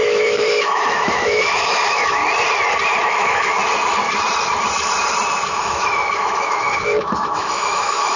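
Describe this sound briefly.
Small electric motors and gearboxes of radio-controlled Huina construction models whining steadily.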